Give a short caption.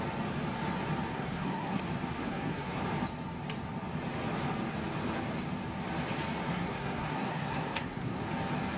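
A steady mechanical drone with a faint high whine and a lower hum, with a few light clicks.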